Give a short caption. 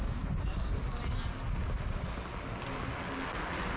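Outdoor street ambience: an uneven low rumble of wind on the microphone, with faint distant voices.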